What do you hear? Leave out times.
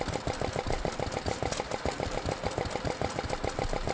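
A small BSA single-cylinder stationary engine runs steadily with a fast, even firing beat.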